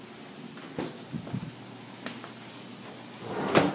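Kitchen drawers and cabinet doors being handled. A few light clicks and knocks come first, then a louder sliding sound that ends in a thump near the end.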